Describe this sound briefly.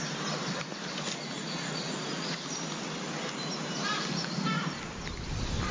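Outdoor lakeside ambience.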